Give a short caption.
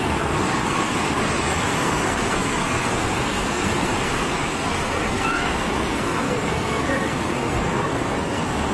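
Surf breaking and washing in over shallow water along a sandy beach, a steady rush of waves, with a few faint short calls in the distance.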